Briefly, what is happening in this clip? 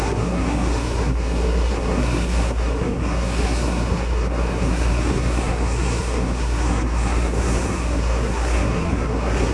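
Heavy wind buffeting the microphone on a fishing boat running at speed, over the rush of the bow wake and the boat's engine.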